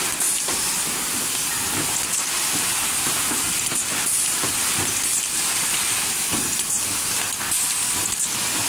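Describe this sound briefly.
Steady compressed-air hiss from pneumatic auto-feed blind rivet guns, with short sharp clicks at irregular intervals as rivets are set.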